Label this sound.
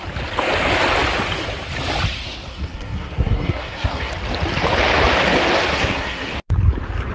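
sea water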